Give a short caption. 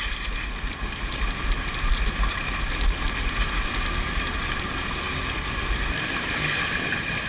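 Open-water boat ambience: wind rumbling on the camera microphone, water washing against the hull and a steady hum of boat engines.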